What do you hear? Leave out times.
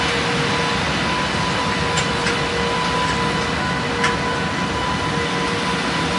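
Container freight train wagons rolling slowly along the rails: a steady rumble of wheels on track that slowly fades, with a steady high hum and a few faint clicks.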